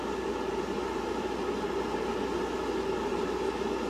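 A motor-driven machine running steadily in the background: an even whirring hiss with a faint hum, unchanging throughout.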